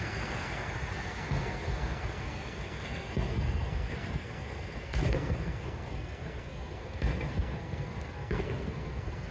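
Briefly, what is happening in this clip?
Fireworks bursting in the distance.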